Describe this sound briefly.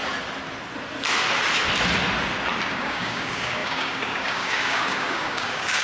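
Ice hockey game noise in a rink.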